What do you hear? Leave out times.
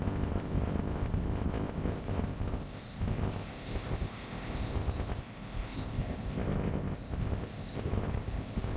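3DR Solo quadcopter's electric motors and propellers running steadily, heard from the camera on board, with small shifts in pitch and wind buffeting the microphone.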